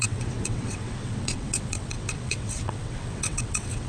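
Knitting needles clicking together as stitches are worked: a faint, irregular run of light clicks, about three or four a second.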